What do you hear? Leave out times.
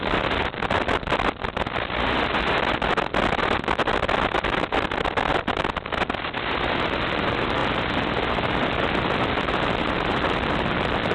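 Onboard sound of an RC plane in flight: harsh rushing noise of air and the electric motor and propeller.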